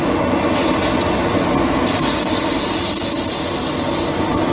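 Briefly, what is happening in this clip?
Steady rushing hiss of steam jetting from a pressure-washer steam cleaner, a mono-tube boiler fired by a rosebud torch, with the pressure washer running underneath.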